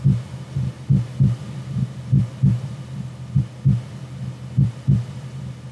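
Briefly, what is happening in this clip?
A slow, steady heartbeat.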